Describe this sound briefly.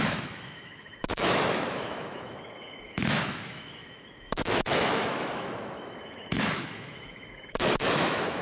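A 500-gram, 27-shot consumer firework cake firing.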